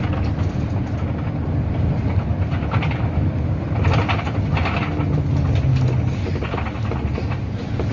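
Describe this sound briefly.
City bus running, heard from inside the cabin: a steady low drone that shifts in pitch with speed.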